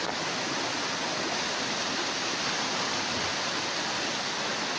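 Fast-flowing floodwater rushing steadily through the breach in a washed-out road crossing, a river in spate after a sudden thaw.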